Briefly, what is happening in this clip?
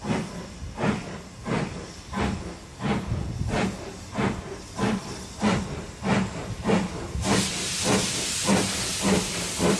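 BR Standard Class 2MT 2-6-0 steam locomotive No 78022 hauling a train.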